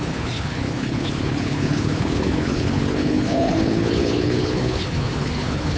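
Diesel locomotive engine throttling up, its note rising steadily in pitch over a few seconds above a low rumble, with a few faint bird chirps.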